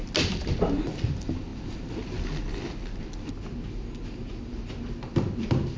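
A clear plastic bag of yarn balls handled close to the microphone: one sharp crackle about half a second in, then softer rustles and knocks, with faint voices in the room.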